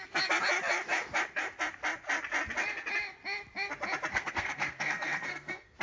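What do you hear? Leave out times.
Fast, continuous mallard quacking and chatter, many quacks overlapping.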